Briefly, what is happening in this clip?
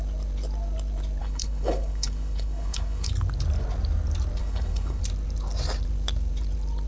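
A person eating rice and curry by hand, with close-miked chewing and faint scattered soft clicks, over a steady low electrical hum.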